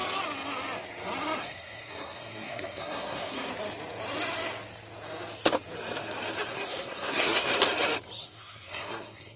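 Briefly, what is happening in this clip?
RC scale rock crawler's electric motor and geartrain whining in stop-start bursts of throttle, with tyres scraping over rock and a couple of sharp knocks.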